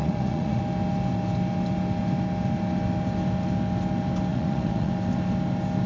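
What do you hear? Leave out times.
Steady cabin drone of a Boeing 777-300ER's GE90-115B turbofans in the climb, heard from a seat beside the engine: a low hum with a few steady whining tones above it.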